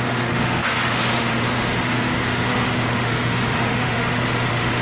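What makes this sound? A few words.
harvester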